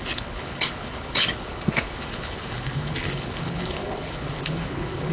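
A metal spoon clicking and scraping against a bowl as plastic-gloved hands scoop and roll sticky oatmeal mixture: a handful of sharp, separate clicks spread over several seconds. A faint low cooing-like sound runs underneath in the second half.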